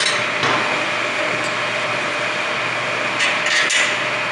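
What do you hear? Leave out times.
Metal clinks and knocks from clamp plates and brackets being fitted onto a sprayer's wheel mount, over a steady machine hum. The sound breaks off for a moment at each of several edits.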